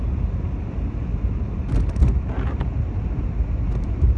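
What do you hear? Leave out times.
Inside a moving car on wet city streets: a steady low rumble of engine and tyres on the wet road.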